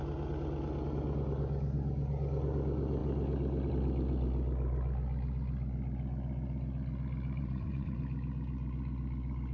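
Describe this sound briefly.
Dodge Challenger R/T's 5.7-litre HEMI V8 remote-started through newly fitted quad exhaust tips.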